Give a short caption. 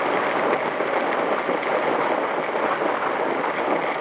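Steady rush of wind buffeting a bicycle-mounted camera's microphone while the road bike coasts downhill, with no distinct events.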